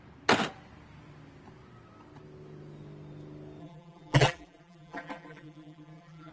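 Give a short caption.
Metal parts of an electric meat grinder's head (feed tube, auger, cutting plate) clanking against each other and against a stainless steel pan as the grinder is taken apart.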